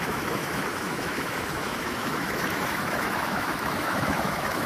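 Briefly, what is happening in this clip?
Small forest stream running over rocks.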